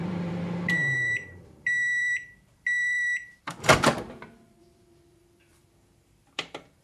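Microwave oven running with a steady hum that stops, then three high-pitched end-of-cycle beeps about a second apart, followed by a loud clunk of the door popping open and a couple of short clicks near the end.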